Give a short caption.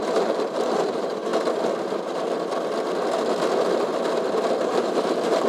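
Go-kart motor running under way.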